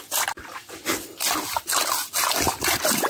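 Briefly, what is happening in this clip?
Wet mangrove mud and shallow water squelching and sloshing.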